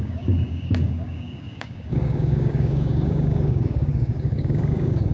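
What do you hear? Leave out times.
Ngo longboat crew paddling in rhythm: sharp paddle knocks and splashes with each stroke, crew calls, and a high tone repeated in short pulses that keeps the stroke.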